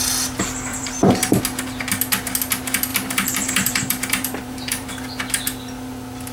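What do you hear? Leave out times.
Aerosol contact cleaner sprayed through its thin extension straw into a sealed switch inside an amplifier.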